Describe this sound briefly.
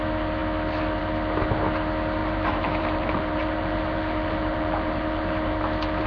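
Steady electrical mains hum and hiss from the recording, with a few faint knocks and rustles.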